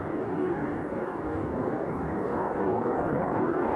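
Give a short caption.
Jet noise from a twin-engine, twin-tailed fighter flying aerobatics overhead.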